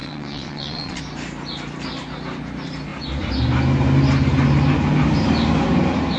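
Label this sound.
dog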